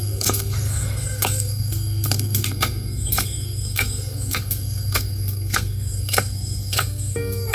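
A kitchen knife slicing green chili peppers on a wooden chopping board: sharp taps of the blade hitting the board at an uneven pace, about two a second. A steady low hum runs underneath.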